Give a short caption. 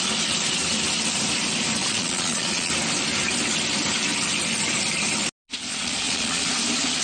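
Pieces of rohu fish frying in hot mustard oil in a kadai.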